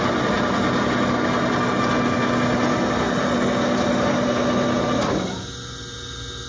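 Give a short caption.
MSC 14 x 40 gap bed engine lathe running steadily with a mechanical whir.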